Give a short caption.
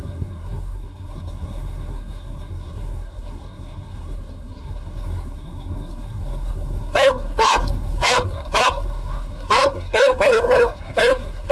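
A Mercury Mountaineer's engine running with a low, steady rumble while a dog barks in a string of about seventeen sharp barks in quick, uneven runs, the loudest sound.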